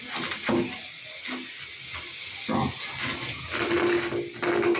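PVC pipe being handled and pushed into its fittings without glue: knocks and scraping of plastic on plastic, with a squeaky tone about three and a half seconds in as the pipe is turned in a fitting.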